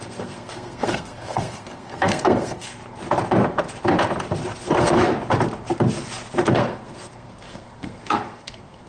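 Hard plastic air intake snorkel being pushed and seated into place, giving irregular plastic clicks, knocks and rubbing, busiest in the middle and ending with a single knock near the end.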